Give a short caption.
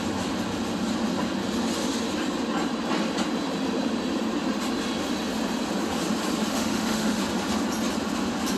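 CSX freight cars rolling past at close range, with steady wheel-on-rail rumble and clatter.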